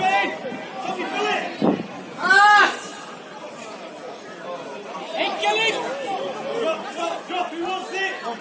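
Voices shouting and calling across a football pitch during play, with one loud drawn-out shout about two and a half seconds in and more calls near the middle. A single short thud comes just before the loud shout.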